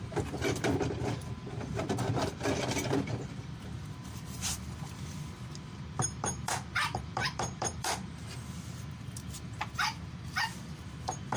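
A hammer knocking on a small block of wood in quick series of sharp knocks, in two bursts through the second half, with a dog barking in the background.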